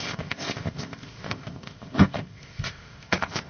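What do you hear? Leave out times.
Scattered knocks, clicks and rustles of hands working in a UAZ Bukhanka van's cabin as the battery is got at.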